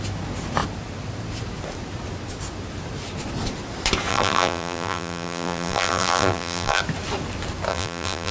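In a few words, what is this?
plastic parts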